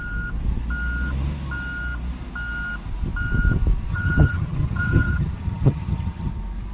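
Hitachi ZW220 wheel loader reversing: its back-up alarm beeps seven times, about one beep every three quarters of a second, then stops, over the steady low running of its diesel engine. A few sharp knocks sound from the machine, the loudest about five and a half seconds in.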